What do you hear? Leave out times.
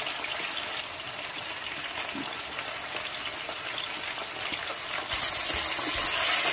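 Blended carrot and bell pepper base frying and sizzling in a non-stick pan as it is stirred with a spatula.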